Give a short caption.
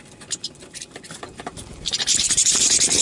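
A flock of European goldfinches twittering at a seed feeder.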